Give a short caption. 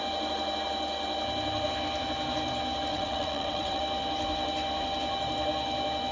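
Chinese mini metal lathe running, its spindle turning a four-jaw chuck at a steady speed. A steady motor hum sits under a constant high gear whine.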